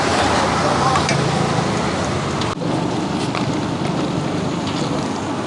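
Hot oil sizzling steadily in a large kadai, deep-frying chicken pakoda, with a few light clicks.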